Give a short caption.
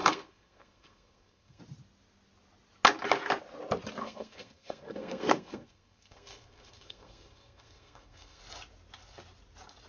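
Outdoor gear being handled and packed by hand: fabric and nylon pouches rustling, with clicks and knocks as items are picked up and set down.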